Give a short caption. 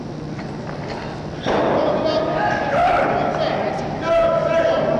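Voices and crowd noise echoing in a large hall, with several heavy thuds from a loaded barbell on a weightlifting platform during a 167 kg clean and jerk attempt.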